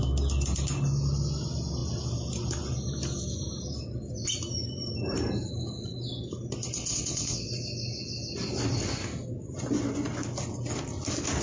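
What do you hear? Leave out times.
Old, hardened rubber fender beading being pulled out from between a VW Beetle's rear fender and body.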